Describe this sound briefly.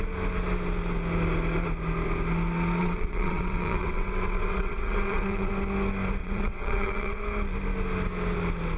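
2006 Suzuki GSX-R600 inline-four sportbike with a Two Brothers aftermarket exhaust, running on the road, its engine note rising and falling as the throttle is rolled on and off.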